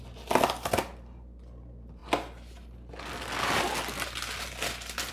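Cardboard box of frozen beef patties torn open in a few short rips, then the plastic-wrapped patties crinkling as they are pulled out of the box, from about halfway through.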